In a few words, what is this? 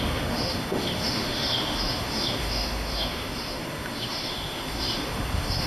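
vehicle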